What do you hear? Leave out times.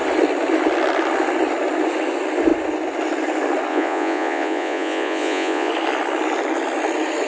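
Massey Ferguson tractor engine running steadily as the tractor works a flooded rice paddy with a rotary tiller, with gusts of wind on the microphone coming and going.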